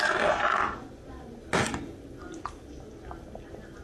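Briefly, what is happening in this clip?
Metal spoon stirring sauce in a stainless steel pot.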